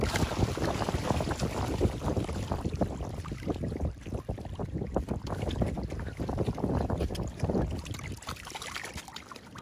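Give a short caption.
Wind buffeting the microphone in uneven gusts, over water slapping and splashing as a crowd of mullet thrashes at the surface of a shallow rock pool.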